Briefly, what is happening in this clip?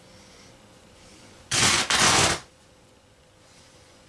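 Fabric seams of a large plush stuffed dog tearing by hand, in three loud ripping bursts.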